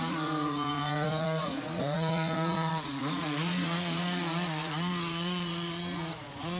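Small pee-wee dirt bike engines running at high revs as the bikes ride past one after another, the engine note dipping and climbing back several times as the throttle is rolled off and on.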